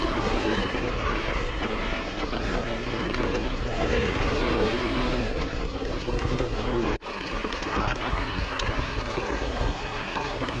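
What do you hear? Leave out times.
Mountain bike ridden down a rough, stony dirt singletrack: wind rushing over the camera microphone mixed with the rumble and rattle of the tyres and frame on loose stones.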